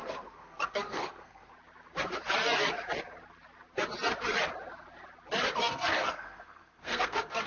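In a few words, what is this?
speech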